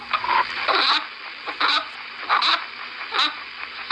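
Another rabbit's sounds played back as a recording: a run of short bursts, about one every three-quarters of a second, starting abruptly.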